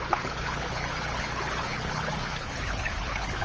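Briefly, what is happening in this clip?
Shallow stream water trickling and flowing over rocks and sand, a steady running-water sound.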